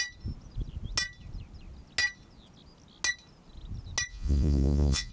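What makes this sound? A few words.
hammer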